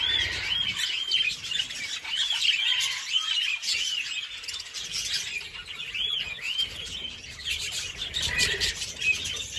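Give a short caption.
A flock of budgerigars chattering: a continuous stream of short chirps and warbles that rise and fall in pitch, many birds calling over one another.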